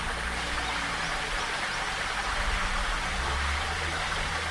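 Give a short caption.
Steady outdoor background noise: an even hiss with a low engine hum, like distant road traffic, that swells and fades several times.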